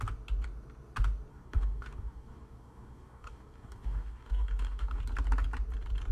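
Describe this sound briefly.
Computer keyboard typing in irregular bursts of keystrokes with short pauses, a low thudding underneath the clicks.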